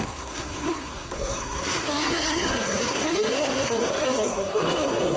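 Electric motors and geartrains of scale RC rock crawlers whining as they creep over rock. The pitch wavers up and down with the throttle, and the whine grows louder from about a second in.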